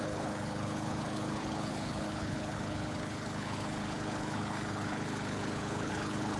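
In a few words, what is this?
lawn mower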